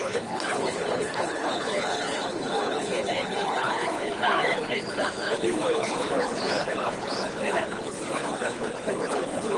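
Crowd of many people talking at once: steady chatter of overlapping voices with no single speaker standing out.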